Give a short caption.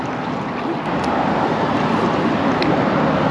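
Steady rushing noise of wind on the microphone and water moving around a kayak being paddled, with a few faint ticks.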